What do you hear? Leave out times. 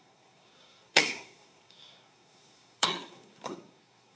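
Metal parts of an electric tractor PTO clutch being handled and set down on a workbench: a string of separate knocks and clanks.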